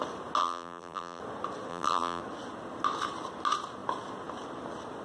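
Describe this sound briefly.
Metal spoon scraping melted chocolate out of a bowl and knocking against it: about a dozen sharp, irregular clinks, each with a short ring.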